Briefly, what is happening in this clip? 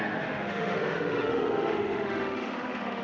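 Aerobatic propeller plane's piston engine running at high power through aerobatic manoeuvres.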